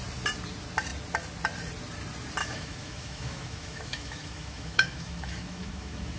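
Metal spoon clinking against a stainless steel bowl while eating: about eight light, unevenly spaced clinks, the loudest about five seconds in.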